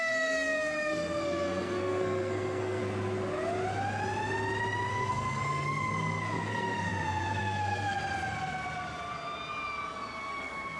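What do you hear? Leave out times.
Fire truck sirens passing at close range. First come quick rising-and-falling sweeps.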